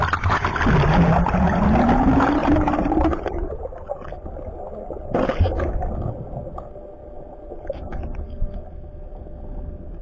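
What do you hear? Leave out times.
Water rushing and bubbling around an underwater camera as a freediving spearfisher goes under.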